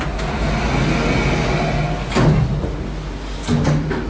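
OTIS Gen2 elevator's automatic sliding doors closing, the door operator running steadily until the doors meet with a thud a little past halfway. A second, smaller thud follows near the end.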